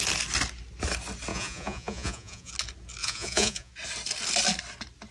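Plastic zip-lock bags and paper seed packets crinkling and rustling as they are handled, in short irregular rustles and clicks.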